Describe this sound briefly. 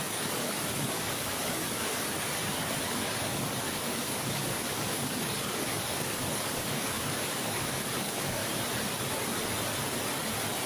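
Heavy downpour of rain: a steady, even rush with no let-up.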